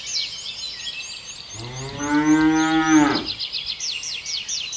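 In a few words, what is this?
cow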